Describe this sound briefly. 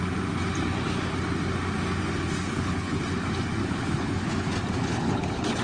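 Diesel engine of heavy road-construction machinery running steadily.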